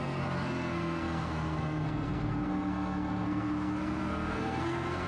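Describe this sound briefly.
Vintage modified race car's V8 engine heard from inside the cockpit under racing load.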